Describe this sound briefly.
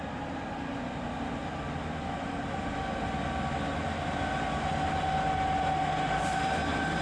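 DB Cargo Class 66 diesel-electric freight locomotive, its two-stroke V12 diesel running, passing close by with a long train of container wagons.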